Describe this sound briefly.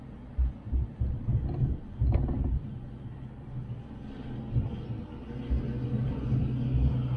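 Gondola cable car cabin rumbling as its haul-rope grip runs over a tower's sheave rollers.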